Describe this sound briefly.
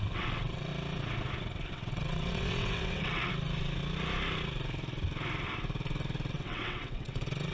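Motorcycle engine running under load in a low gear, its pitch rising and falling with the throttle as the bike works through deep mud.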